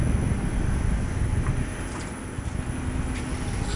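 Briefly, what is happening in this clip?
Comfortmaker SoftSound air-conditioner condensing unit running in cooling mode, its condenser fan and compressor giving a steady low rumble and rush of air.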